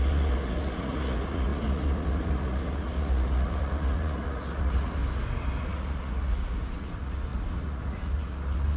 Parking de l'école, Chindrieux, France - Midi en été
Sur le parking de l'école de Chindrieux par une belle journée d'été, sonnerie du clocher, quelques criquets et oiseaux, le bruit de la circulation sur la RD 991 qui traverse le village.
France métropolitaine, France, 1 August 2022, 12:00